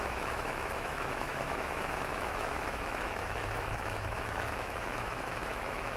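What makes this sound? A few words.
rain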